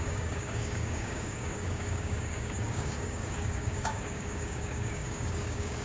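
Small single-cylinder engine of a portable generator running steadily on HHO gas fed in at the carburetor spacer, a continuous low rumble with a faint steady tone over it. A brief click about four seconds in.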